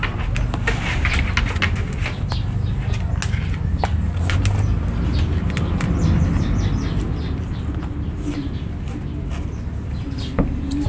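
Scattered light clicks and taps with soft rustling: shoes and their packaging being handled.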